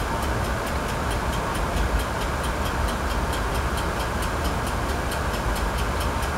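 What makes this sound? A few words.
ticking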